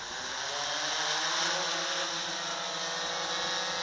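DJI S1000 octocopter's eight motors and propellers spinning up for takeoff, a whine rising in pitch and loudness over about the first second and a half, then a steady hum as it lifts off and hovers.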